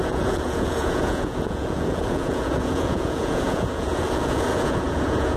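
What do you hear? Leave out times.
Wind buffeting a phone's microphone on a ship's deck at sea, over the steady wash of water along the moving hull, with a low rumble underneath throughout.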